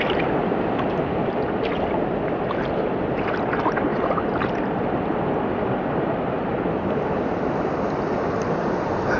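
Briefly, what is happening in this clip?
Steady rush of river current running over stones and rocks.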